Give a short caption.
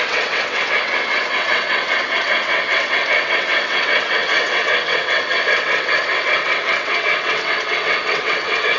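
Model 2-8-2 steam locomotive running with a train of freight cars, its steam sound unit giving a steady rhythmic running sound.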